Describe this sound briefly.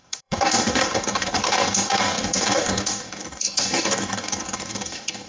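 Beyblade Burst spinning tops (Xcalius X3 and Dread Phoenix P4) clashing and skittering in a plastic stadium: rapid clattering clicks as they hit each other and the walls, thinning to lighter ticking as they slow.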